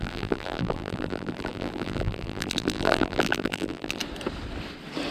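Mountain bike rolling along a dirt trail thick with dry fallen leaves: tyres crunching and crackling through the leaves, with sharp clicks and rattles from the bike, most dense about two and a half to four seconds in. A low wind rumble on the microphone runs under it.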